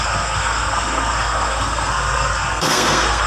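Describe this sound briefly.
Steel brake plates and friction discs from a Landini DT85 tractor's wet brake pack clinking as they are handled and pulled off the axle.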